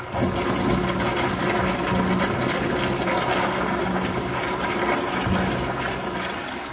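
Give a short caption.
Toilet flushing.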